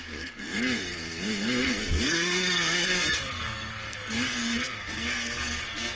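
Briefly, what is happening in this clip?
A 100 cc dirt bike engine revving hard while it is ridden, its pitch climbing and dropping back over and over with the throttle and gear changes.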